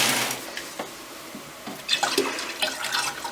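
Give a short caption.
Sugar wash sloshing inside a 19-litre plastic water bottle as it is swirled by hand to mix in freshly pitched yeast.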